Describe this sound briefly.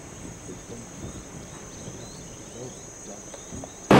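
Steady drone of crickets in dry bush, with faint chirps over it.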